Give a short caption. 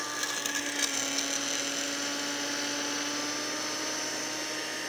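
A 600-watt Farberware blender runs on its high ice crush setting with a jar full of ice cubes: a steady, loud motor whine with the ice rattling.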